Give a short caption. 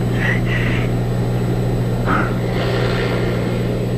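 A quiet stretch of a western film's soundtrack playing through a restored 1948 Crosley TV's speaker: a few faint, scattered sounds over a steady low hum.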